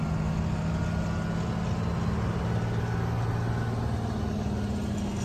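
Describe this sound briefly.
Antique Brockway trucks driving past one after another, their heavy engines pulling with the pitch rising and falling.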